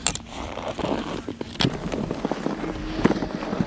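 Handling noise of ski gear in snow: several sharp clicks and knocks from ski boots and skis over a rustle and scrape of boots, snow and clothing.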